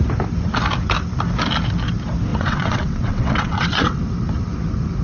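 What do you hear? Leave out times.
Rustling of clothing and light handling noises close to the microphone as a scarf and blouse are adjusted.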